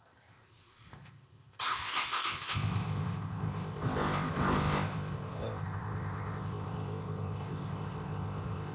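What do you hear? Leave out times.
A few clicks.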